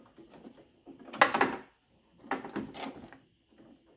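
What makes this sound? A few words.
door handle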